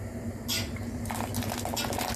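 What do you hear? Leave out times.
Sharp kitchen clinks and knocks against a steel cooking pot, some briefly ringing.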